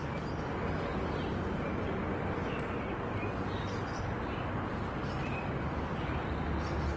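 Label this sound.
ambience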